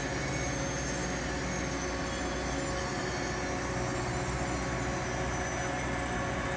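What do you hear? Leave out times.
Caltrain F40PH diesel locomotive idling with a steady engine drone while the train stands at the platform.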